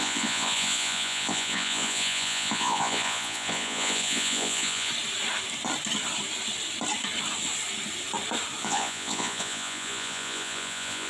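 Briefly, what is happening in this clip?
Wax gourd pieces sizzling in spiced oil in a metal pan, with a spatula stirring and scraping against the pan.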